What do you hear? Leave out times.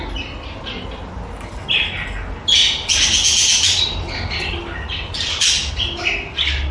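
Jumbo budgerigars chattering with short high chirps and squawks.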